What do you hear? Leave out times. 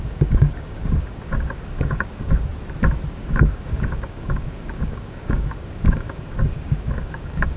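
Footsteps walking on a dirt path covered in dry leaves, picked up by a body-worn camera: soft thuds in a steady walking rhythm, with light rustling and small clicks.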